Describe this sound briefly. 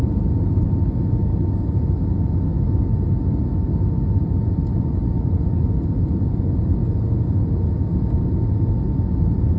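Jet airliner cabin noise on final approach.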